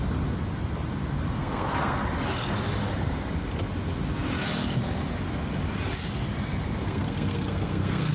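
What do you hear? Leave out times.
Steady engine and road noise heard inside a Daihatsu Ayla's cabin while driving, with several brief swells of passing traffic.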